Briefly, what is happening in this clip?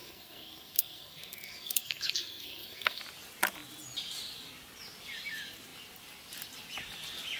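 Small birds chirping and twittering on and off throughout, with scattered sharp clicks and snaps from hands cleaning banana flower florets; the clicks are the loudest sounds.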